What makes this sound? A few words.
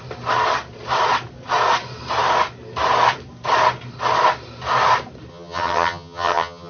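hairbrush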